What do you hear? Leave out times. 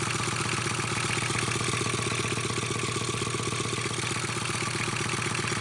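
VW T4's 2.4-litre five-cylinder AAB diesel engine idling steadily.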